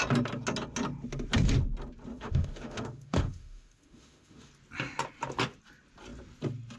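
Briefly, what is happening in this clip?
Hands and tools working at the top of a small electric water heater's pipe and electrical connections: scattered clicks, knocks and rattles of metal and plastic.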